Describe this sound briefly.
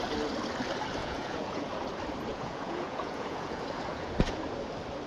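Shallow stream flowing over rocks and pebbles, a steady rush of water.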